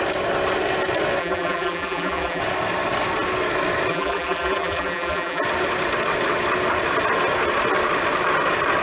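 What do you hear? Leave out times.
Bernina 530 sewing machine's bobbin winder running, spinning the bobbin as thread winds onto it.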